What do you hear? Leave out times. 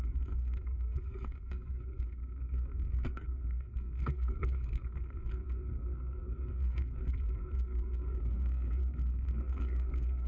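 Mountain bike riding along a dirt singletrack: a steady low rumble of wind and vibration on the action camera, with frequent clicks and rattles from the bike over bumps.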